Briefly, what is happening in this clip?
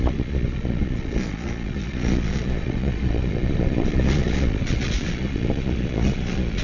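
Intermodal freight train's wagons rolling past: a steady rumble with the wheels clicking irregularly over the rail joints.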